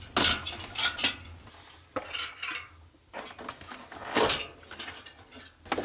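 Plastic wire-harness connectors being unlatched and pulled apart by hand: a series of short clicks and handling noises, the loudest click about four seconds in.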